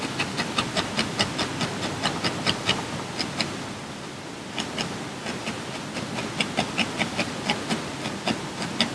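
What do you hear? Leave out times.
Felting needle stabbing repeatedly through a wool ball into a foam pad.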